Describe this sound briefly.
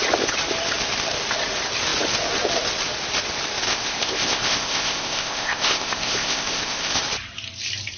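Water from a hose pouring and splashing onto a wet tiled floor while excess dye is rinsed out of a dyed T-shirt.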